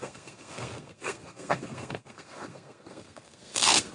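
Upholstered seat cushions and backrest being handled and repositioned, with fabric rustling and scraping. Near the end comes one short, loud rip of a Velcro fastening being pulled apart.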